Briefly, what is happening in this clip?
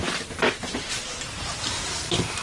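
A few separate light knocks and clicks of a fishing rod being handled and stowed.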